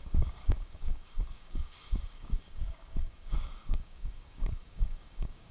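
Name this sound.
footsteps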